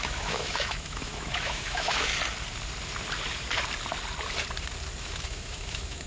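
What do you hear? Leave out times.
Fern undergrowth rustling and snapping, with water sloshing in a shallow swamp hole as a thin wooden pole for a fishing set line is pushed in and set by hand. Irregular brushes and snaps.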